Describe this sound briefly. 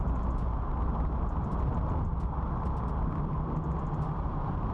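Nissan 370Z's 3.7-litre V6 running through its modified exhaust at a steady cruise, with the engine note holding level, heard from outside the car while it drives through a concrete underpass.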